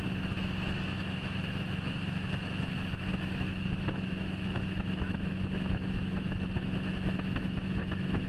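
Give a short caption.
Tow boat's engine running steadily at speed while pulling a wakeboarder: a constant hum mixed with rushing water and wind on the microphone.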